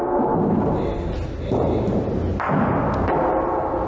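Bocce balls striking on an indoor court: sharp clacks and thuds, several times, each followed by ringing in the hall and voices of spectators.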